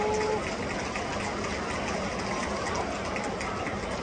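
Steady murmur of a ballpark crowd, with one short held shout from a spectator at the very start.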